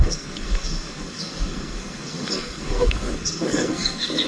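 Wild birds chirping and calling in short, scattered high notes over faint outdoor background noise.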